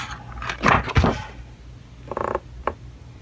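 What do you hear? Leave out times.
Pages of a thick-paper coloring book being turned and handled: short paper rustles and flaps.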